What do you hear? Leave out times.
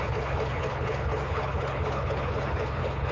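Arrow natural gas engine driving a pumpjack, running steadily with a rapid, even exhaust beat.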